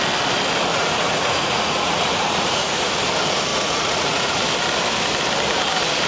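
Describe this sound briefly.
A pack of mopeds riding and idling together, their small two-stroke engines making a steady buzzing din.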